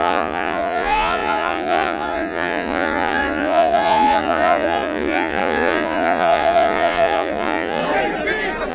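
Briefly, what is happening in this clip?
A large crowd of many voices talking and calling out over one another at once, a loud, unbroken din with no single voice standing out.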